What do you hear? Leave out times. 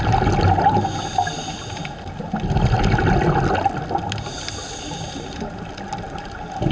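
Scuba diver breathing through a regulator underwater, heard from the camera.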